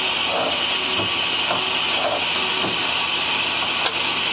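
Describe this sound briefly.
Mazak SQT 250MY CNC turning center running under power, a steady machine whir.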